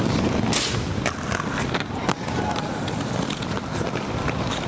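Inline skate wheels rolling over rough concrete in a steady low rumble, with scattered clicks and knocks and a brief scrape less than a second in.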